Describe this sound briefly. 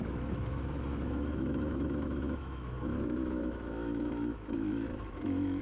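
Dirt bike engine running and revving in repeated swells as the bike is ridden over a rocky trail, heard from on the bike.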